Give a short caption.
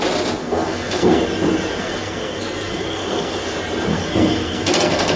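KONE hydraulic elevator car travelling down between floors.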